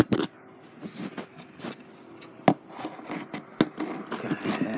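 Handling noise from the phone that is recording: fingers rubbing and scraping on it, with a few sharp clicks, the loudest right at the start.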